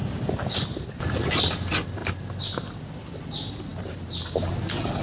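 Chewing and wet lip smacks, about one a second, mixed with sharp clicks and the soft patter of fingers working fried rice on a banana leaf.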